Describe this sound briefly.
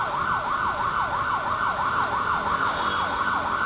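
A siren in a fast yelp.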